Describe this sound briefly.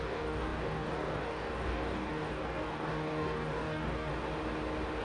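Steady room noise: an even hiss with a faint low hum, unchanging throughout, with no voices or movements standing out.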